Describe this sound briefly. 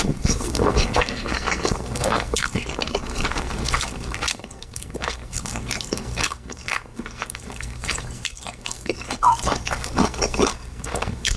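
Close-miked slurping and wet chewing of Chapagetti black-bean-sauce instant noodles.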